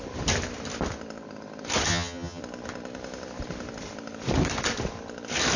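Short wooden knocks and scrapes, spaced a second or more apart, as carved wooden panels are handled. The last two near the end come as a long panel is lowered onto a stack of panels.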